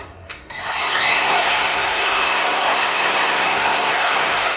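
Evolution R185CMS-Li 18 V cordless sliding mitre saw with a multipurpose blade: a click, then the motor winds up with a rising whine and runs steady at full speed. Near the end the sound turns harsher and brighter as the blade starts cutting into 3 mm steel plate.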